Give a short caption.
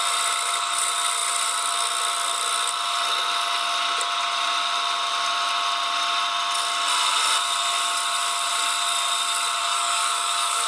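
Metal lathe running steadily with a steady whine, its cutting tool machining the centre hole of a spinning glued bamboo-parquet disc and throwing off shavings.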